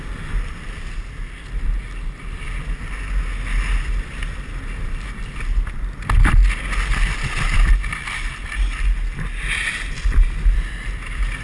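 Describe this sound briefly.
Skis hissing and scraping over packed snow with wind buffeting the microphone.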